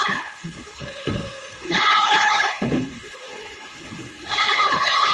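Young goats bleating in a pen: three loud bleats, each about a second long, about two seconds apart, the middle one wavering.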